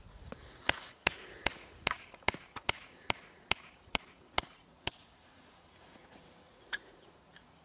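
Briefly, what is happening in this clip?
Wooden mallet hammering a tent peg into the ground.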